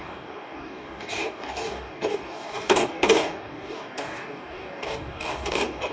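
Steel oil-control ring being worked by hand into the groove of an aluminium 125 cc motorcycle piston: a run of short metallic scrapes and clicks, the two loudest about three seconds in.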